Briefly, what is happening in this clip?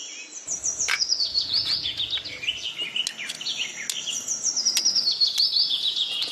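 Birds chirping and singing, with short, often falling calls.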